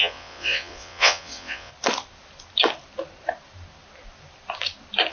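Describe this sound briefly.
Close-up chewing of soft cream-filled bread: many short, wet mouth clicks and smacks.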